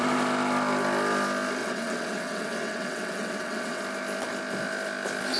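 Steady electrical hum made of several fixed tones, a little louder for about the first second and then settling lower.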